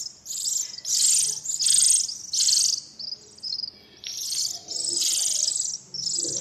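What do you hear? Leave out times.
Nestling songbirds begging for food with rapid, high-pitched chirps as they are hand-fed from a syringe. The chirps come in quick runs broken by short pauses.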